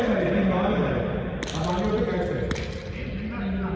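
Men talking, with two sharp knocks, one about one and a half seconds in and one nearly three seconds in.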